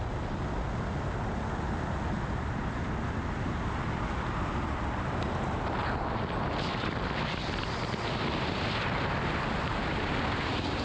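Wind rushing over the microphone on top of steady road and engine noise from a car cruising at highway speed.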